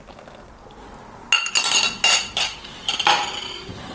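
A thin liquid poured quietly into a plastic jug. From about one and a half seconds in come several sharp clinks of a small glass container, each with a brief ring, spread over about two seconds.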